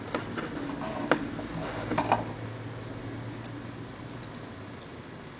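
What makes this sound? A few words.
phone handling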